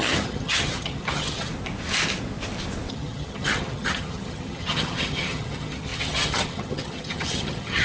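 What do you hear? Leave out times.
A sponge rubbing leather dye onto a thin leather strap.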